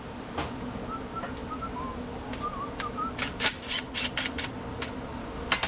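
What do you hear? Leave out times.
Scattered light clicks and taps of a small metal carburetor and a cordless tool being handled on a steel workbench, over a steady low hum.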